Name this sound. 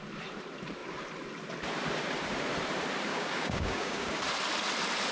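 stream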